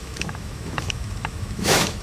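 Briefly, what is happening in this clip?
Bare feet stepping slowly heel-to-toe on a tiled floor: scattered soft taps.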